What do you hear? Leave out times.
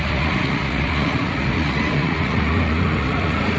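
Diesel engine of a Volvo wheeled excavator running with a steady low hum while the machine turns and moves.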